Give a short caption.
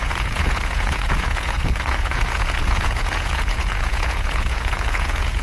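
Wind buffeting the microphone: a steady, fluttering low rumble with small gusts, over an even hiss.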